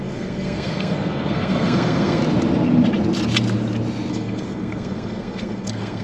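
Steady low hum of a car idling, heard inside the cabin, growing louder toward the middle and then settling, with a couple of small clicks about three and a half seconds in.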